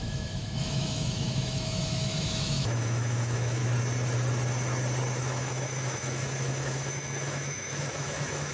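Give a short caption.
Fighter jet engines running on the ground: a steady hissing roar with a high, thin whine.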